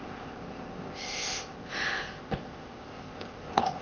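A person's sharp, hissing breaths through the mouth, a couple of them about a second in, from the burn of ghost pepper noodles. Near the end comes a sip from a plastic water bottle's spout with a light click.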